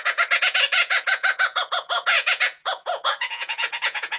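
Laughing kookaburra calling: a long run of rapid, loud, chuckling notes, about ten a second, with a brief break a little past halfway before the notes resume.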